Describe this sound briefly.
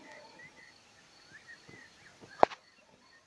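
Outdoor rural ambience with faint bird chirps. A few sharp clicks or snaps break through it.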